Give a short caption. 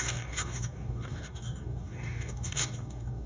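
Corrugated cardboard pieces being handled and pushed into cut slots.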